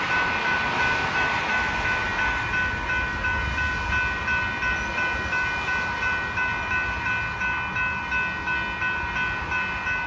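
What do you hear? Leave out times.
Grade-crossing warning bell ringing steadily over a low rumble.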